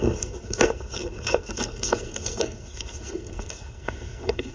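Small sharp clicks and light taps of a screwdriver working a tiny screw out of a power bank's circuit board and plastic case, the loudest click about half a second in, then two more and a few softer ticks.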